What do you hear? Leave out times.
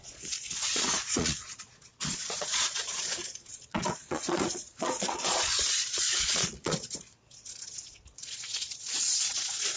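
Plastic wrapping crinkling and cardboard rustling as plastic-wrapped parts of a die-cutting machine kit are pulled out of their box, in irregular spells, with a few knocks.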